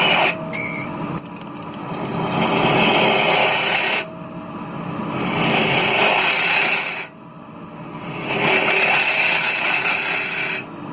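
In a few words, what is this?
wood lathe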